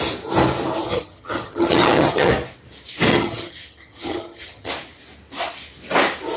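Irregular rustling and clattering of loose LEGO pieces being handled and sifted during building, in short uneven bursts.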